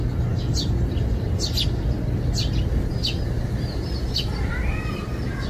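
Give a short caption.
Eurasian tree sparrows chirping.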